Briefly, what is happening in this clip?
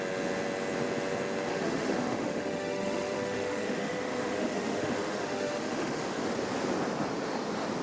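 Vehicle travelling along a road: steady rushing wind and road noise over the microphone.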